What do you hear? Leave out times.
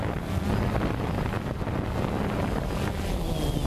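DJI Phantom 2 quadcopter's motors and propellers whining under heavy wind buffeting on the drone-mounted GoPro's microphone.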